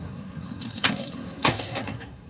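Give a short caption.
Steel tow chain and J-hook clinking and rattling as the chain is wrapped around an SUV's lower control arm.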